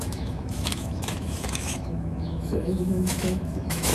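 Clear plastic garment bags rustling and crinkling in short, scattered crackles as packaged clothing is handled.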